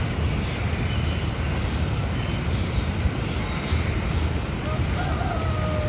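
Floodwater flowing through a street: a steady rushing noise with a low rumble. Birds chirp faintly over it, and a short, slightly falling call sounds about four and a half seconds in.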